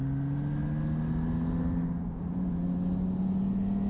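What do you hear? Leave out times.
Twin-turbocharged Audi R8's engine accelerating hard.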